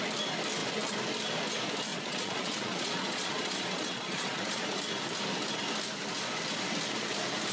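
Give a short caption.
Nanjiang HD-200 roll-fed square-bottom paper bag making machine running at production speed.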